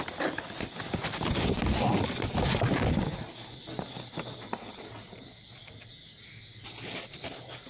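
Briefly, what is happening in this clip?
Hands opening a taped cardboard parcel: cardboard flaps and packing tape being handled and pulled, with plastic wrapping and paper crinkling and scattered knocks.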